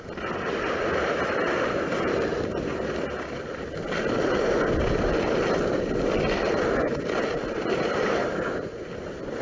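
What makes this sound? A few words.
skis on snow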